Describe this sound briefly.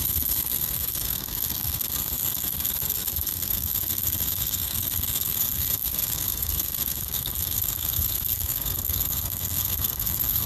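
Steady outdoor background noise: an even high hiss over a low rumble, with no distinct events.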